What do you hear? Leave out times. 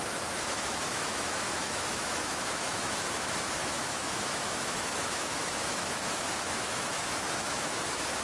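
Floodwater pouring over a dam and crashing into whitewater below: a loud, steady rush of water that does not let up.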